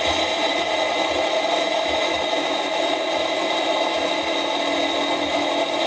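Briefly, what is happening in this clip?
ATV running along a gravel road, heard from a camera mounted on the machine: a steady noisy drone of engine, rattle and tyres on gravel.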